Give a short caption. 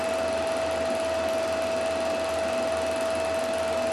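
Film projector running: a steady mechanical whir with a constant hum-like tone through it.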